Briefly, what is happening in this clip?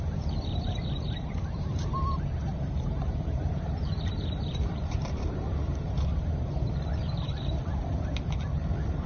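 Outdoor ambience: a steady high-pitched drone and a low rumble.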